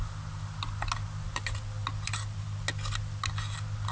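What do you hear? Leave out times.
Metal spoon clicking and scraping against the inside of a cooking pot as cooked rice is scooped out.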